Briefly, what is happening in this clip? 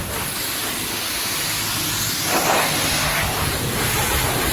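High-pressure car-wash wand spraying water onto a van's body: a steady rush of spray that rises and falls in level as the jet moves.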